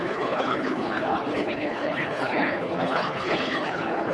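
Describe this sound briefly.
Crowd chatter: many people talking over one another at once, a steady babble with no single voice standing out.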